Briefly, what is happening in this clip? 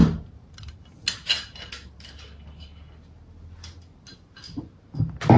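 Metal hardware such as screws, nuts and spacers clinking and knocking as it is handled.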